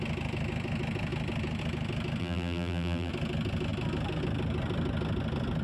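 A motorboat's engine running steadily under way, with a fast, even knocking beat in its note.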